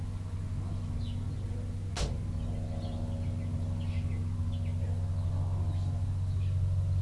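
A steady low hum that slowly grows louder, with faint bird chirps and one sharp click about two seconds in.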